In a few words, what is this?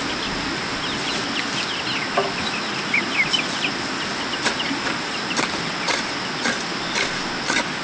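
machete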